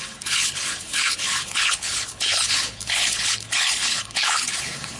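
Milk squirting from a cow's teats into a metal bucket during hand milking: short hissing squirts, about two to three a second, as the hands squeeze in turn.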